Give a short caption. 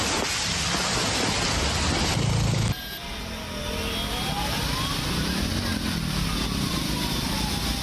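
Heavy rain hissing steadily on a road.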